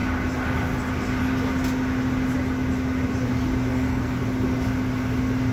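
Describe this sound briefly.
Trolleybus cabin while riding: a steady electric hum runs throughout.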